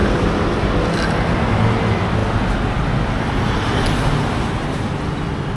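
Road traffic on a city street: a steady rush of passing vehicles that slowly fades over the few seconds.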